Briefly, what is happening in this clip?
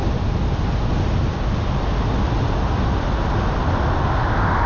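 Steady road and wind noise from a car driving, a deep rumble of tyres and airflow on the microphone.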